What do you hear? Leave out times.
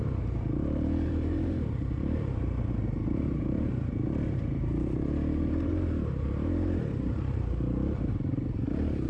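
Dirt bike engine running as the bike is ridden off-road, the engine note rising and falling with the throttle throughout.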